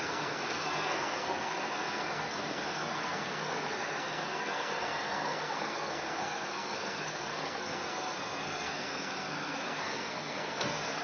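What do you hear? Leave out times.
Miele Boost CX1 bagless canister vacuum cleaner running steadily with a high whine, its floor nozzle sucking sawdust off a tile floor.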